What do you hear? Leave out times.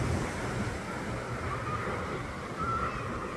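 Surf breaking on a sandy beach, with wind buffeting the microphone in a steady, loud rush.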